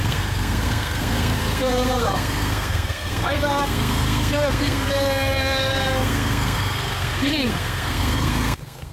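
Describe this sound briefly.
Honda Lead scooter's engine idling with a low steady hum under a few short spoken words.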